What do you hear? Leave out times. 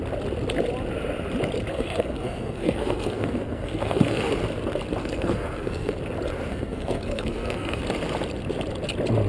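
River current rippling and lapping against a camera held just above the water surface, a steady wash of moving water with small splashes and gurgles.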